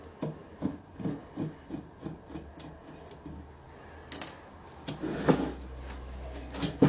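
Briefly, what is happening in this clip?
Handling sounds of a heavy solid-brass Hopkinson pressure gauge and wooden blocks on a workbench: irregular knocks and clinks as the blocks are shifted and the gauge case is set down and turned.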